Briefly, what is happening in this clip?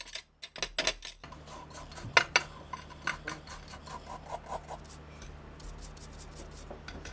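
Liquid poured into a glass baking dish, with sharp clinks of metal pistol parts and bottles against the glass.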